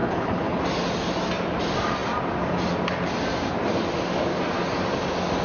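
Factory assembly-line noise: a steady machine hum, with compressed air hissing in several spurts from about a half to three and a half seconds in, from pneumatic tools at a transmission assembly station.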